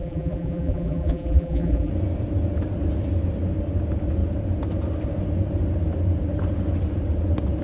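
Steady low rumble of a road vehicle running, with a few faint clicks.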